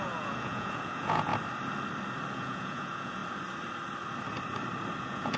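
Small Honda moped engine running at cruising speed under a steady rush of wind over the microphone, with a brief louder gust about a second in.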